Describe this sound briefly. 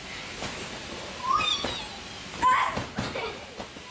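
Young children talking and calling out as they play, their high voices coming in several bursts with short lulls between.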